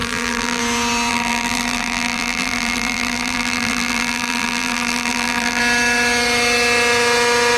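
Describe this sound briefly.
Hirobo Falcon 555 model helicopter's OS MAX 45 FSR two-stroke glow engine and rotors running steadily in flight, a droning whine whose pitch shifts up and down as the helicopter moves about.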